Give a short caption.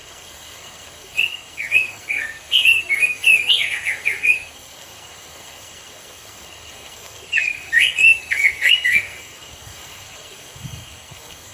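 Red-billed leiothrix (Pekin robin) singing.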